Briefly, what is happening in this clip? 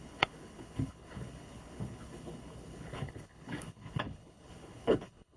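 Irregular knocks, clunks and rustling of people moving about and handling things in a small boat cabin.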